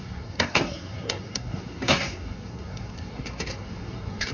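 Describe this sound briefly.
Eggs tapped and cracked against the rim of a stainless steel bowl, with a fork clinking in the bowl: a string of sharp taps and clinks.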